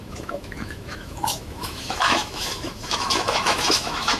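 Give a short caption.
Eating chicken nuggets and fries: soft chewing.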